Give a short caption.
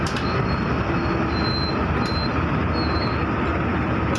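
Passenger train running steadily.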